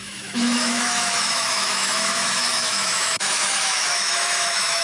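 Circular saw cutting through a sheet of plywood: the saw starts up about half a second in and runs steadily through the cut, with a brief dropout about three and a half seconds in.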